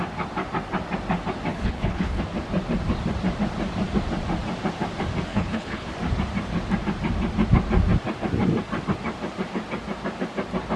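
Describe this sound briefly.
A railway locomotive working close by.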